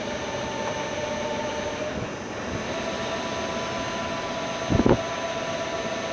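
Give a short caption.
Electric tourist road train running, a steady electric motor whine over its rolling noise.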